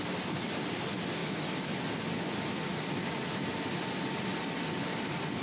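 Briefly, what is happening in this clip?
Steady noise of a boat under way: the engine's drone mixed with the rush of water from its wake and wind, with a faint steady whine for much of it.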